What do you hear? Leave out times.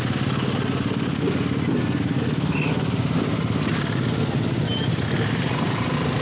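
Motorcycle and motorized tricycle engines running in slow street traffic, a steady close engine hum.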